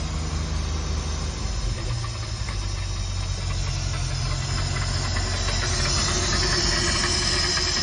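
MerCruiser 4.3 L V6 marine engine running with a spark gap tester in one plug lead, being brought down toward idle, with its pitch dropping about one and a half seconds in. The owner believes the spark from its Thunderbolt ignition module is very weak: the engine was very hard to start at this gap. A hiss grows stronger from about five and a half seconds in.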